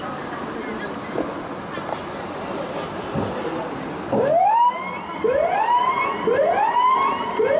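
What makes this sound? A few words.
siren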